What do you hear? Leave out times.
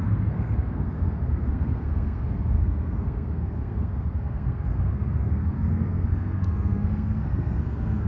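2011 Infiniti M37x's 3.7-litre V6 idling steadily through a straight-piped exhaust: catless downpipes with the muffler and resonator deleted.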